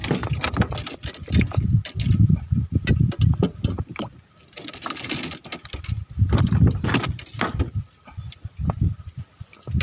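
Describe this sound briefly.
Fishing tackle being handled in a small boat: scattered sharp clicks and knocks over an irregular, gusty low rumble of wind on the microphone.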